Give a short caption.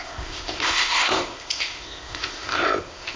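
A string of separate knocks, clicks and clatters: metal drill bits being picked out of a plastic bit case and a larger bit being fitted into a cordless drill's chuck by hand.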